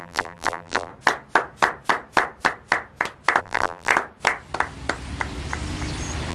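Slow, even hand clapping, about three claps a second, fading out about four and a half seconds in. A steady low background noise follows.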